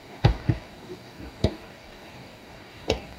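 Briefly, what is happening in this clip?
Computer mouse clicking.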